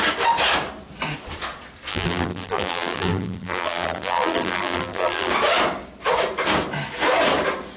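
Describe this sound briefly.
A GE top-load washing machine being shoved across the floor by hand.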